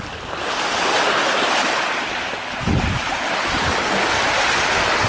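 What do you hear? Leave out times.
Sea surf washing in, rising and falling in swells.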